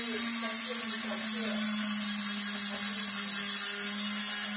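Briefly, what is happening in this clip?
DEKO handheld rotary tool running at high speed with a diamond bit, grinding to widen the valve hole in a ceramic toilet cistern. It makes a steady high-pitched whine over a low hum.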